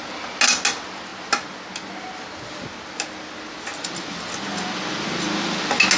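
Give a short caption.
Steel wrench clinking against the cylinder-head bolts of an air compressor as they are loosened: scattered sharp metallic clicks.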